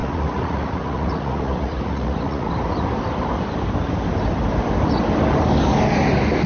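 Street traffic: a steady road rumble, with a vehicle passing and growing louder about five seconds in, and a brief thump near the end.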